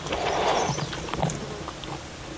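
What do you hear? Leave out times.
Wild black bear tearing into a rotten stump and feeding on ant pupae: faint scattered cracks and crunches of crumbling rotten wood, mixed with chewing.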